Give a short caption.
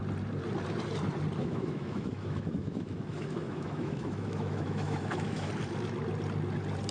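Boat engine running with a steady low hum, with wind and sea noise over it.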